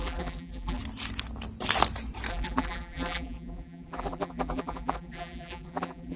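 Foil wrapper crinkling and tearing as it is peeled off a hollow chocolate ball. About four seconds in comes a quick run of light clicks, then it goes quiet.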